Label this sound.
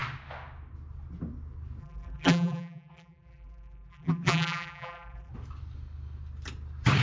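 revolver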